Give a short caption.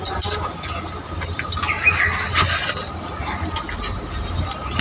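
Close-up sounds of a person eating rice by hand: chewing with frequent sharp lip smacks and mouth clicks, and fingers working rice on a plastic plate, over a low steady hum.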